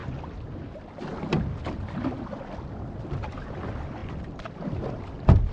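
Water splashing and rushing along an outrigger canoe as it is paddled, with scattered sharp splashes from the paddle strokes. A single loud thump comes near the end.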